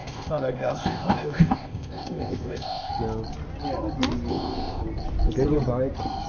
dkfrf @ mittenmang
30.05.2008: dkfrf / das kleine field recording festival @ mittenmang, corner friedel-/lenaustr. relaxed atmoshpere before the concert, funny sounds. performances by Alessandro Bosetti, Soichiro Mitsuya, Michael Northam, Ben Owen
Berlin